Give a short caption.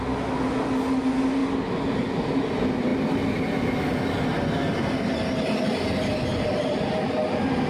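Trenord S6 double-deck electric suburban train pulling in alongside the platform to stop.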